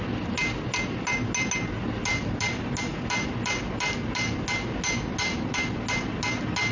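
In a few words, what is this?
hammer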